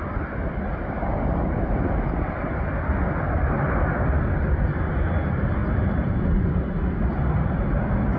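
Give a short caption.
Boeing 737-800 airliner's CFM56-7B turbofan engines at takeoff thrust as it lifts off and climbs away.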